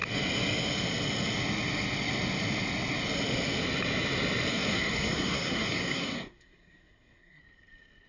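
Hot air balloon's propane burner firing overhead in one long, loud, steady blast that cuts off sharply about six seconds in.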